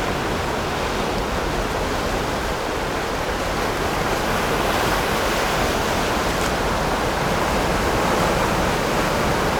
Gushan, Kaohsiung - The sound of the waves
鼓山區 (Gushan), 高雄市 (Kaohsiung City), 中華民國